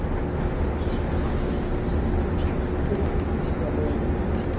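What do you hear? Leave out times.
Sparse, faint clicks of a laptop being worked over a steady low room hum.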